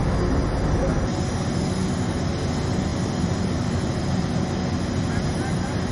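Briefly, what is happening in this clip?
Steady loud machinery noise of aircraft and ground equipment on an airport apron.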